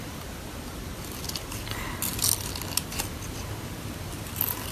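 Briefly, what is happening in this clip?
Small scissors faintly snipping paper in short, irregular cuts.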